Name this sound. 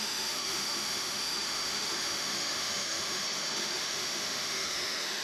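cordless screwdriver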